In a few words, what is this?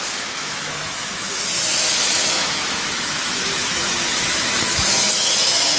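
machine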